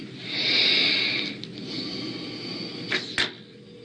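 A hissing rush lasting about two and a half seconds, followed by two clicks and a sharp knock about three seconds in: handling noise from a cell phone being picked up and raised to the ear.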